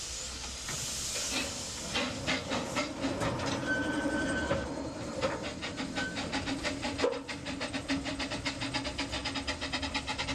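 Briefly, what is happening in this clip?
10¼ inch gauge Hunslet quarry-type steam locomotive moving off, first hissing as steam blows from its open cylinder drain cocks.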